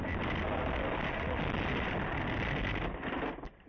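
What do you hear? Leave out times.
Loud, steady rushing noise of a moving vehicle.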